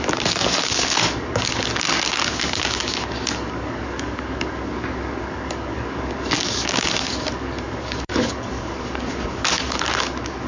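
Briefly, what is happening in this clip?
Plastic packaging and paper crinkling and rustling in irregular bursts as a parcel is unpacked by hand.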